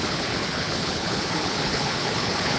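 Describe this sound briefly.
A rocky stream rushing over boulders and small cascades.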